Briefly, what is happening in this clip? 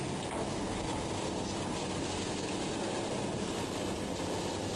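Heavy scrapyard machinery running steadily under load while it breaks up an old truck body.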